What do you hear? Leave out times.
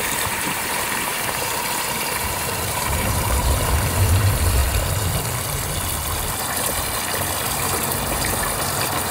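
Water from a garden hose splashing into a plastic bucket as it fills.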